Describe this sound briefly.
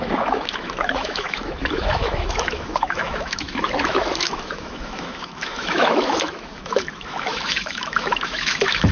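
Kayak paddle dipping and splashing through calm water, stroke after stroke, with water trickling off the blade.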